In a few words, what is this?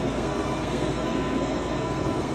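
inducer motor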